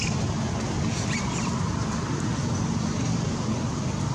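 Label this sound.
monkey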